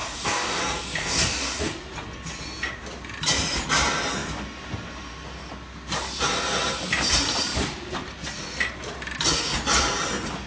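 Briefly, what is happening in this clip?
Wide-mouth plastic jar blow molding machine running.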